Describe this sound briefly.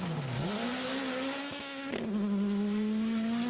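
Rally car engines at full effort on a gravel stage: after a quiet start, an engine comes in suddenly, its pitch climbing in steps and dropping at each upshift as the car accelerates, over a hiss of tyres on gravel.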